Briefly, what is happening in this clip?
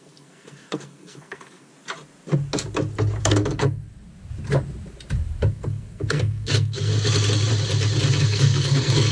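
Clicks, clunks and rattles of tools and metal shifter parts being handled and fitted, over a low hum.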